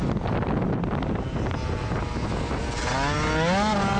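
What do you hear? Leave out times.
Racing Piaggio Zip scooter engine revving hard, its pitch climbing several times as it accelerates and dropping back in between, with wind noise on the microphone.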